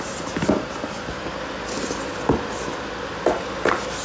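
Hands handling a foam yoga mat: four short scuffs and taps of fingers on the mat's surface against a faint hiss.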